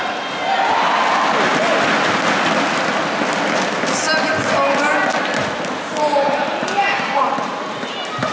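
Badminton rally: sharp cracks of rackets striking the shuttlecock, a few seconds apart, over a busy crowd of voices that swells into cheering about a second in.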